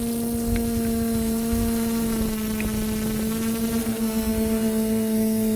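Quadcopter's brushless motors and propellers humming steadily in flight, heard from the onboard camera. The pitch drifts slightly, and the hum pulses unevenly for a second or two past the middle.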